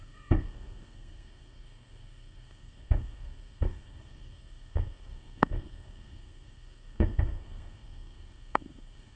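Distant aerial fireworks bursting: about eight booms at irregular intervals, some in quick pairs, each dying away briefly.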